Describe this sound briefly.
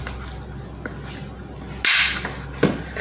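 Desk-side handling noise: scattered clicks, taps and knocks of things being moved about.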